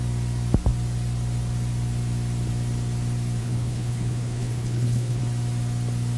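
Steady electrical hum with a layer of tape hiss on an old videotape transfer, with two sharp clicks a little under a second in.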